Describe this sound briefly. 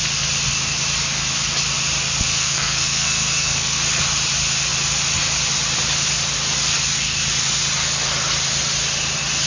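High-pressure water jet from a pressure washer wand hissing steadily as it blasts grime off a concrete patio, over a steady low hum from the pressure washer.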